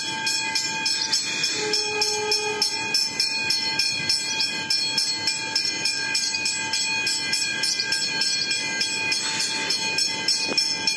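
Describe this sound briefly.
Level-crossing warning bells ringing steadily.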